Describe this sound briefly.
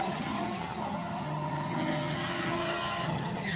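Drag cars doing a burnout: engines held at high revs while the rear tires spin and squeal on the pavement.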